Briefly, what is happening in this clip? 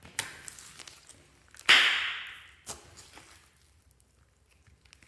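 Hands squeezing and kneading a lump of glossy slime.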